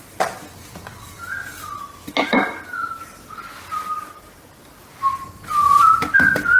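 A person whistling a slow tune, held notes stepping up and down in pitch, broken by a few sharp knocks from the rolling pin and hands on the counter as chapathi dough is rolled out; the loudest knocks come near two and a half seconds in.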